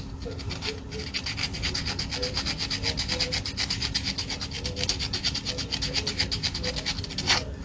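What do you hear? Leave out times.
Sandpaper rubbing quickly back and forth on tiny scale-model mirror parts as they are shaped by hand, in long runs of rapid strokes.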